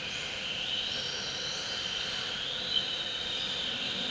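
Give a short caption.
Electric 1/10 radio-controlled drift cars running round a track: a high whine of motors and drivetrains that rises and falls over and over as the throttle is worked, mixed from several cars.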